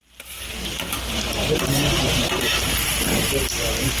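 Fat sizzling in a large round flat metal pan while flat metal spatulas scrape and clack against it, stirring sliced onions and meat. The sound cuts in about a third of a second in, with a few sharp metal clacks over the steady sizzle.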